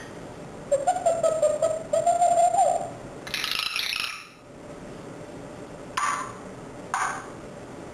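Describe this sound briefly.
Pet parrot calling in its cage.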